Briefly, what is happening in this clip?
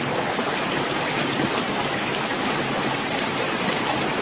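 Eggs with bitter gourd and chillies frying in hot oil in a pan: a steady, dense sizzle with fine crackles.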